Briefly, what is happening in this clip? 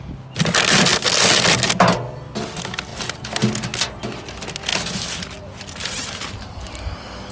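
Plastic bird netting and apple-tree leaves rustling and crackling as the net is handled and wrapped around a branch.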